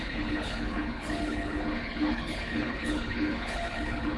Lingjiao Rd., Su'ao Township - Funeral
Funeral, Hot weather, Traffic Sound, Birdsong sound, Small village
28 July, ~18:00